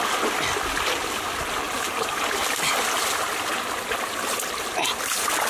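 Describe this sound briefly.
Shallow rocky stream running steadily.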